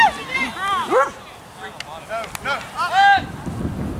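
Dog barking repeatedly: about eight short, high barks spread across a few seconds. Wind buffets the microphone near the end.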